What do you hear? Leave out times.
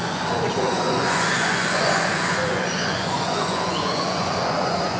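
Several 2WD radio-controlled model cars racing on a carpet track. Their electric motors whine in overlapping tones that rise and fall as the cars accelerate and brake, with the sound echoing around a large sports hall.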